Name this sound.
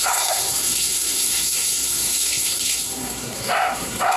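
water tap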